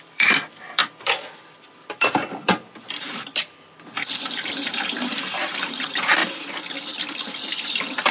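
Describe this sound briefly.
Kitchen tap water running into a stainless steel sink while dishes are rinsed, with scattered clinks of crockery.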